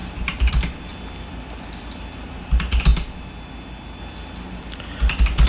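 Computer keyboard typing in three short bursts of keystrokes: number values being entered into form fields.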